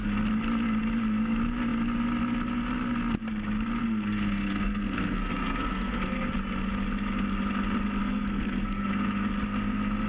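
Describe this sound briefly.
SSR 110 pit bike's small single-cylinder four-stroke engine running under way at a steady pace.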